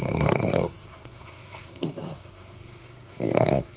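Pug snoring: two loud, rattling snores, one at the start and one near the end, with a fainter one between.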